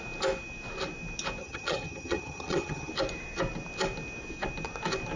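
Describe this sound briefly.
Bed-leveling thumb nuts on a 3D printer being turned by hand.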